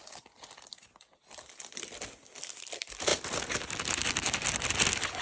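Plastic zip-top bag crinkling and rustling as it is handled. The sound is scattered at first and grows loud and continuous about two and a half seconds in.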